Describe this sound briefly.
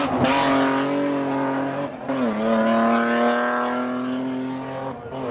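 Rally car engine held at high revs as the car accelerates away.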